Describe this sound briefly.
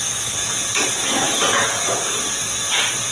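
Steady hiss of lit gas stove burners, with a handful of short clinks and scrapes of a metal ladle stirring in a stainless steel pot.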